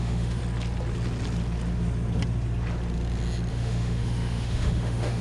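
Long-range sportfishing boat's engine running, a steady low drone, with a couple of faint knocks in the second half.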